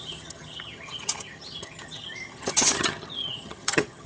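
A folded square sheet of origami paper being handled and pressed by hand: scattered rustles, crinkles and small squeaks, loudest about three seconds in, with a sharp crackle near the end.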